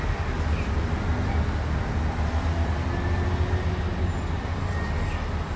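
Steady low rumble with an even hiss of background noise, with no distinct events.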